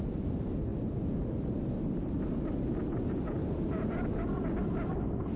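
Steady, loud wind rush over the microphone of a camera on a paraglider in flight. Through the middle of the rush, faint quick beeps come from the variometer, whose rising-air tone signals the glider is climbing in a thermal.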